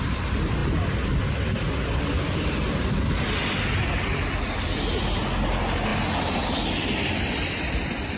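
A car passing close on a wet street, its tyres hissing on the wet asphalt, swelling to a peak about five and a half seconds in and then fading, over a steady low rumble of city traffic.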